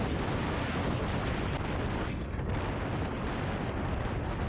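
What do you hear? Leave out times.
Heavy wind buffeting on a helmet-mounted GoPro's microphone at road speed, a loud, steady rush, with the Yamaha Mio Gravis scooter's engine and road noise mixed in beneath.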